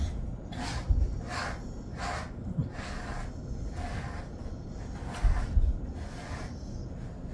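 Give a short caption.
Pet grooming brush stroking through a dog's coat.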